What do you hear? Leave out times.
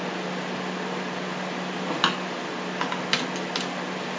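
A few light metal clicks and taps as the guide bar and chain are fitted back onto a Stihl MS 250 chainsaw, over a steady low hum.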